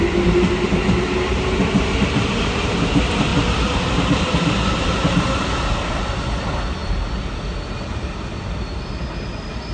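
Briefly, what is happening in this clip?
Keikyu New 1000 series (1800 subseries) electric train pulling out and accelerating. Its Toyo Denki IGBT VVVF inverter gives a whine that rises in pitch.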